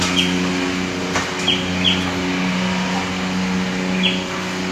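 A steady machine hum, with four short, high chirps that dip slightly in pitch and a faint click about one and a half seconds in.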